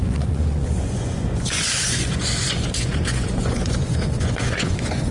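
A short rustle of a paper sheet being handled, about one and a half seconds in, followed by a few soft clicks and taps of bare hands and feet on a wooden stage floor.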